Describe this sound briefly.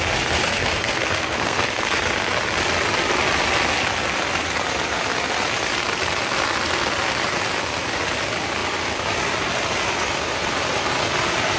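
Long strings of firecrackers going off in a dense, unbroken crackle.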